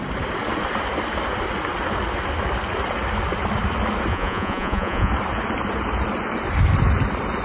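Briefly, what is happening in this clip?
Steady rushing of a shallow stream flowing over stones.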